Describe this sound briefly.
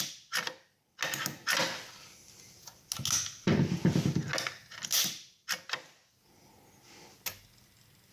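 Plastic choke lever on a Husqvarna 445 II chainsaw being flipped by hand, snapping into its positions with sharp clicks, some of them in quick runs. Duller knocks come from the saw's plastic housing being handled.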